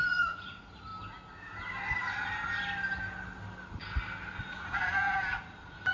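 Recorded rooster crowing played from a phone's speaker: several long, drawn-out calls one after another, with short pauses between.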